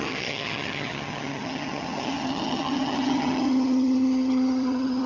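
A bus driving past on a highway: engine hum and tyre noise, loudest about four seconds in as it passes.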